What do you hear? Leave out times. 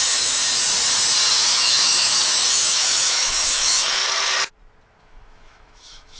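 Angle grinder with a cutoff wheel cutting through the steel tubing of a minibike frame.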